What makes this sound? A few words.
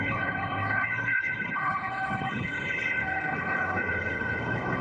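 ambulance siren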